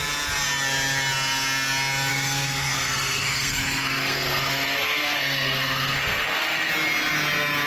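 Electric angle grinder with an abrasive disc grinding the steel panel edge of a truck cabin, its motor whining steadily as the disc bites the metal.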